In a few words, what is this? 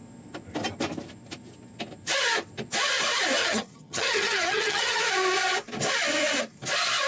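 power tool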